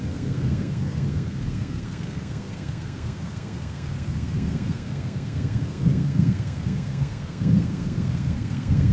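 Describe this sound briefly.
Thunder rumbling on and off over steady rain from a thunderstorm.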